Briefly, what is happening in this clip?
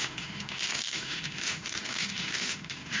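Hard plastic wobblers with treble hooks being handled and turned by hand on a wooden surface.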